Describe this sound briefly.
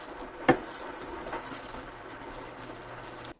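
Chopsticks clicking against a nonstick frying pan as an egg roll is turned, over a steady hum. After a cut, lettuce leaves crinkle.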